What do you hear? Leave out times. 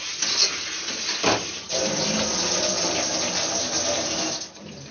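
Wet onion-and-spice masala sizzling and bubbling in a hot wok just after water has been added, while a wooden spatula stirs it, with two sharp scrapes or knocks of the spatula on the pan.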